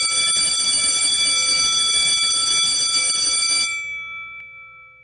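Electric school bell ringing steadily for about four seconds, then stopping, its gong ringing on and fading away.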